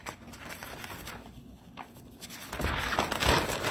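Sheets of lined paper rustling and crinkling as they are handled and swapped, with small clicks and a denser crackle over the last second or so.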